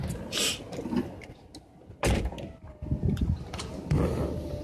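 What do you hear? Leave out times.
A 2001 Buick Century being shut up for a drive.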